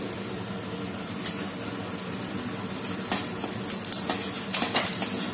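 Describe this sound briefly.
Vadagam and fenugreek seeds sizzling in hot groundnut oil in a stainless-steel kadai as the tempering begins.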